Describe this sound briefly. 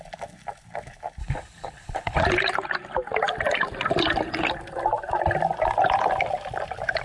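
Underwater sound at a diver's camera.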